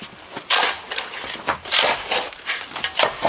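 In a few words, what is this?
digging tool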